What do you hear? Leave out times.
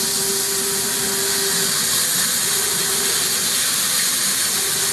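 Laser tube-cutting machine's cutting head hissing steadily as the beam and assist gas blow through a polished steel round tube turning in the rotary chuck, with a low hum that comes and goes. The hiss breaks off briefly a few times.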